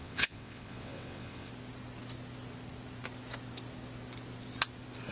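A steel-bladed framelock folding knife being handled, with metal clicks from its blade and lock: two sharp clicks, one about half a second in and one near the end, and a few faint ticks between them.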